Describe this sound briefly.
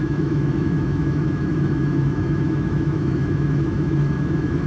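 Boeing 757-200 cabin noise in flight: a loud, steady drone of the engines and airflow, with a thin steady whine above it.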